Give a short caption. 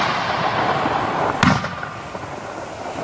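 A 500-gram, twelve-shot consumer fireworks cake firing shot by shot.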